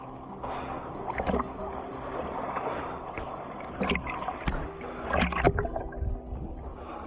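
Water splashing and sloshing over a steady background of moving water, with a few sharper splashes or knocks, the loudest about five and a half seconds in.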